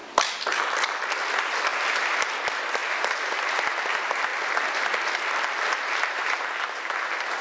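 Audience and panelists applauding, beginning with one sharp clap about half a second in, then steady dense clapping.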